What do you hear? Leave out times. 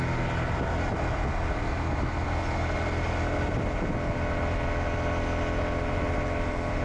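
Honda Grom's small single-cylinder engine, heard from the rider's seat.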